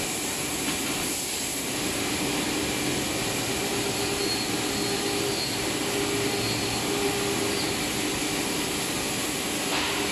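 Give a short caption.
CNC wood router's spindle running and milling a circular groove into a wooden panel: a loud, steady machining noise with a high whine that holds through.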